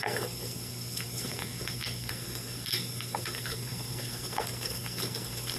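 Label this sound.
plastic toy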